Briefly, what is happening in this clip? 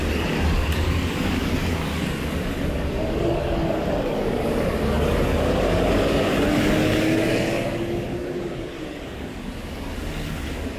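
Street traffic: a motor vehicle passes close.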